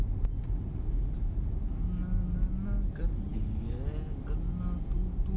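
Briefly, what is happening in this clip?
Steady low rumble of city road traffic: car, motorbike and auto-rickshaw engines and tyre noise heard from within the traffic.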